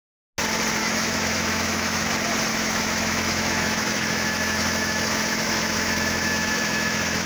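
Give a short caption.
Steady drone of an Eicher 485 tractor's three-cylinder diesel engine driving a wheat thresher, with the engine and the spinning thresher running together at a constant speed.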